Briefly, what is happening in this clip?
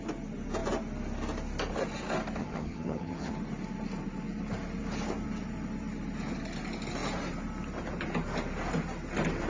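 JCB 3CX backhoe's diesel engine running under load while the steel bucket scrapes and knocks through rocky soil.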